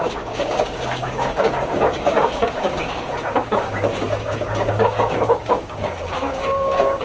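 Caged laying hens with a dense, busy clatter of clicks and knocks from the hens on their wire cage and feeder, and from brown eggs being lifted off the egg tray into a plastic bucket, over low hen clucking. About six and a half seconds in, one hen gives a short, steady call.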